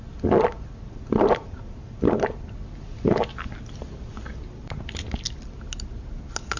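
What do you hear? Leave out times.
Close-miked biting and chewing of chocolate desserts.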